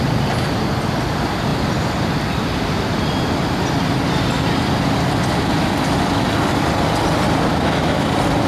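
Steady outdoor background noise: a low rumble with hiss and no distinct events, growing slightly louder near the end.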